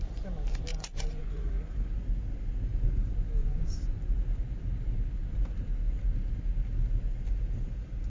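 Steady low rumble of a car driving slowly over a rough gravel road, heard from inside the cabin, with a few sharp rattles about half a second in. Faint voices come and go over it.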